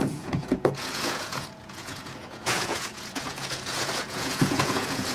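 Plastic air-cushion packaging and a cardboard shipping box crinkling and rustling as they are handled, in irregular bursts with a few light knocks about half a second in, loudest in the second half.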